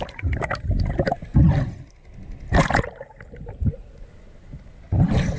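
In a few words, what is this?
water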